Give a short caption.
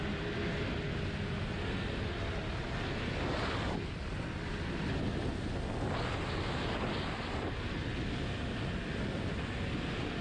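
Snowmobile running at speed, its engine a steady drone whose pitch wavers up and down a little, under heavy wind noise on the microphone that swells in several gusts.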